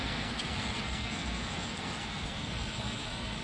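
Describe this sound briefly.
Street traffic.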